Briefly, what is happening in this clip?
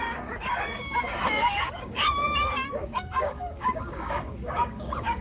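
A litter of five-week-old puppies whining and yelping, high thin cries coming one after another.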